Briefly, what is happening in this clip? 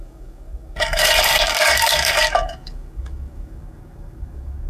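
Scattered single clicks of a computer mouse.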